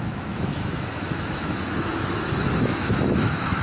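Airbus A330 airliner's twin turbofan engines on landing approach: a steady jet rumble with a thin high whine, growing louder toward the end as the plane nears overhead. Gusts of wind buffet the microphone.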